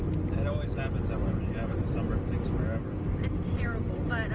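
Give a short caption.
Steady road and engine noise inside the cabin of a car driving on a highway, a constant low rumble under a woman's talking.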